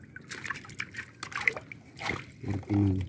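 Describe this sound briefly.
Water splashing and sloshing in short irregular bursts as fish are scooped out of a holding net with a hand scoop net.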